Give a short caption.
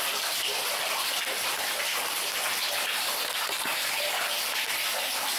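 Steady rush of running, splashing water.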